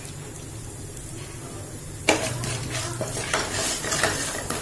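Urad dal frying in a little oil in a nonstick pan with a soft sizzle, stirred with a wooden spatula. About two seconds in, a sharp knock of the spatula against the pan starts a run of louder scraping stirs.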